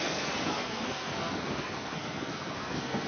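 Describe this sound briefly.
Wind gusting over the microphone, with waves washing at the shore; no ship's engine or horn stands out.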